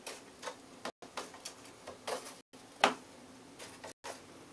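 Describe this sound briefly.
A hamster scurrying over a hard laminate floor with a bone-shaped dog biscuit in its mouth; its claws and the biscuit make irregular light clicks and taps.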